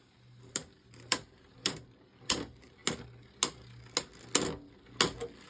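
Two plastic-generation Beyblades, Roller Defense and Dranzer V2, spinning in a clear plastic stadium and clacking against each other in sharp knocks about twice a second as they circle during a battle.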